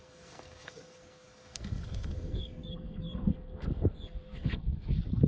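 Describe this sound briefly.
Wind buffeting the microphone on an open boat deck.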